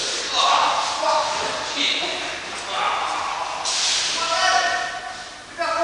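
Indistinct men's voices talking in a large, echoing hall.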